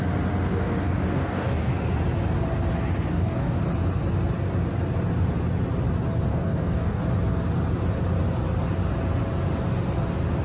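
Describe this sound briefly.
Steady aircraft noise on an airfield apron: a continuous rush with a faint high whine held throughout.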